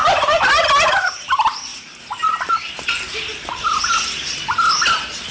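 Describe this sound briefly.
Domestic turkey toms gobbling.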